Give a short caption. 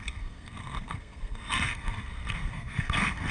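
Wind rumbling on a body-worn camera's microphone.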